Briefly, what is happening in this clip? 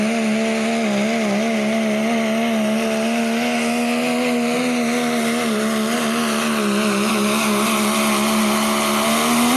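Diesel pulling truck's engine under full load down the pulling track.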